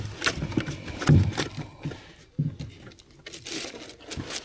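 Knocks, scrapes and plastic crinkling as a crappie is picked up from among plastic water bottles and cans on the boat floor, with a sharp knock about a second in and lighter rustles after.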